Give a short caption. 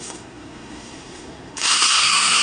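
Coaxial mini RC helicopter's small electric motors and rotors.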